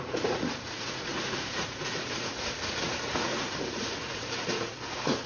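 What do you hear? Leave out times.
Steady rustling and crinkling of packaging being handled.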